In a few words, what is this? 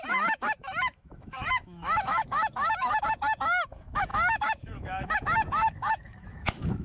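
goose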